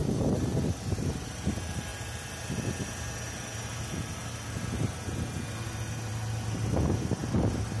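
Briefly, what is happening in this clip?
VW Polo 1.6 four-cylinder petrol engine idling steadily.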